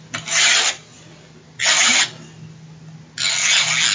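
Three short rasping strokes of an Xfasten tape runner laying dotted adhesive along white cardstock, each about half a second long.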